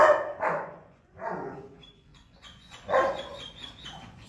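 A dog barking four times: two barks close together at the start, one about one and a half seconds in, and one about three seconds in.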